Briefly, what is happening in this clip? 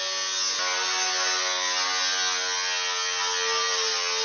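Angle grinder with a cut-off disc slicing through a painted steel shelf panel, running steadily under load, its motor pitch wavering with the cut.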